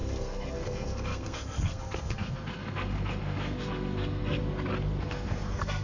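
A German Shepherd and a young Renascence Bulldogge play-wrestling and panting, with many short scuffs and snaps of feet on leaf litter and twigs.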